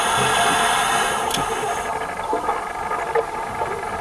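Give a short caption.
Scuba diver breathing through a regulator, heard underwater.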